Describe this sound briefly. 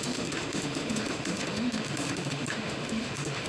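Typing on a laptop keyboard: irregular soft key clicks, with a few louder taps.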